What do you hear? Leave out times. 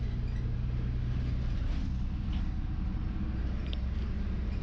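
A bus running along the road, heard from on board: a steady low engine rumble with road noise.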